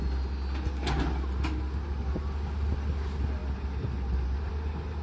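Tata Hitachi 210 crawler excavator's diesel engine running with a steady low drone as the machine pushes against a tree. A few short, sharp cracks or knocks come at the start and around a second in.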